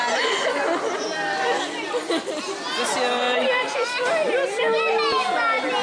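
Overlapping chatter of several voices, children's and adults', with no single clear speaker; some of the voices are high and rise and fall in pitch.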